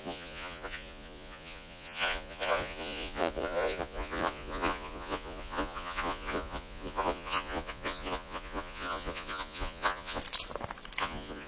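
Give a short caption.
Raw marinated shrimp being peeled by hand: shells crackling and snapping as they are pulled apart, with wet sticky sounds from the marinade, picked up close on a clip-on microphone.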